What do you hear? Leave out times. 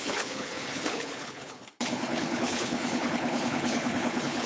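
Industrial paper tube rolling machine running steadily, a continuous mechanical clatter over a low hum.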